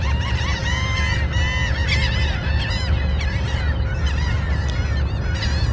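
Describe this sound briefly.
Flock of gulls calling, many short overlapping cries all through, over a steady low rumble.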